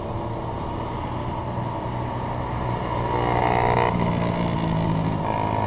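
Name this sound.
motorcycle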